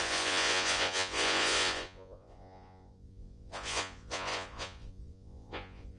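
Small polished stone runes clattering against each other and the hard countertop as a hand stirs the pile, a loud dense rattle for about two seconds. A few separate clicks follow as single runes are picked out and set down.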